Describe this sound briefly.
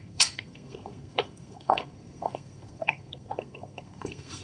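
Close-miked mouth sounds of a person eating a chicken and mushroom sandwich: wet chewing smacks and clicks throughout.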